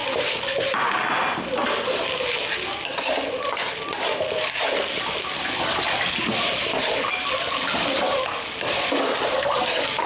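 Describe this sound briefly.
Metal spatula scraping and clanking against a wok in quick irregular strokes, stir-frying rice over the hiss of frying.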